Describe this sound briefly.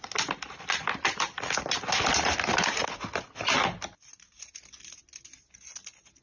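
Hard shells of surprise eggs being chipped and broken open by hand with a tool: clusters of cracking, scraping and crumbling.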